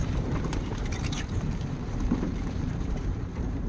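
Vehicle driving slowly over a rough dirt track, heard from inside the cab: a steady low engine and tyre rumble, with a few light knocks and rattles in the first second and a half.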